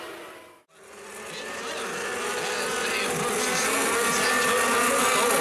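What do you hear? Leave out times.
A pack of micro sprint cars' 600cc motorcycle engines running at racing speed, their pitch rising and falling as they go down the straights and through the turns.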